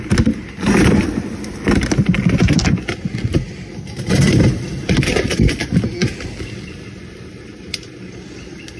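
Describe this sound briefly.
Drink cans rolling and knocking inside a plastic Esky cooler as it is rocked back and forth, with liquid nitrogen sloshing around them.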